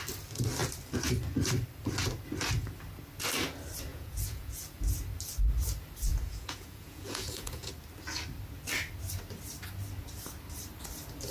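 Cat scratching and digging in granular litter in a plastic litter box, an irregular run of short scratchy rustles, with two louder scrapes about three and a half seconds in and about eight and a half seconds in.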